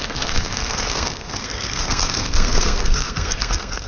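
Plastic bag of topsoil crinkling and rustling as it is lifted and tipped, with soil sliding out of it. The rustling is loudest near the start.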